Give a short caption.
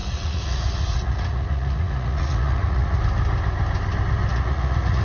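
Fully loaded Tata dump truck's diesel engine running under load as the truck pulls up out of the pit and drives along a dirt track.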